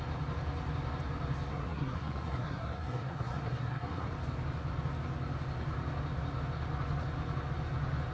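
A fan running with a steady low hum.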